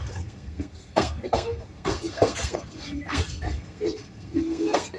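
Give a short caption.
Freight cars of a passing train rolling slowly by: irregular metallic clicks and clanks from the cars' wheels on the track, over a low rumble.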